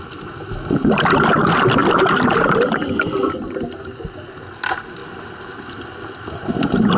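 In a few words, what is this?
scuba bubbles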